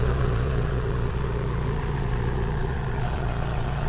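New Holland 4040F vineyard tractor's diesel engine idling at a steady, unchanging speed.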